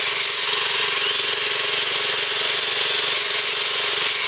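Older Briggs & Stratton single-cylinder gas engine, about 8 hp, running steadily at speed with a rapid even firing beat, belt-driving a GM alternator that is generating power. A thin high-pitched whine rides over it.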